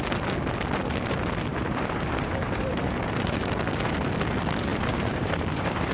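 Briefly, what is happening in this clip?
Loud, steady wind noise buffeting the microphone of a motorboat under way at speed, with the boat's motor running beneath it.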